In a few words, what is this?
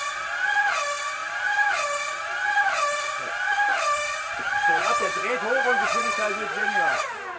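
model car engine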